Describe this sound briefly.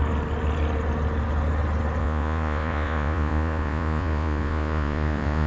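Road traffic: cars and SUVs driving past on a multi-lane street, a steady tyre-and-engine rush over a constant low engine hum.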